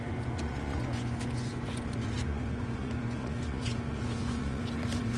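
A steady low mechanical hum, with scattered light clicks and taps.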